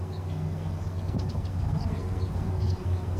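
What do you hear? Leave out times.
Many small songbirds chirping in quick, scattered short notes. Beneath them runs a steady low hum.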